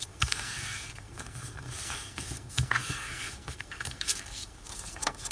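Sheet of origami paper rustling faintly as hands press and crease it flat into a triangular waterbomb base, with scattered soft ticks of fingers on the paper.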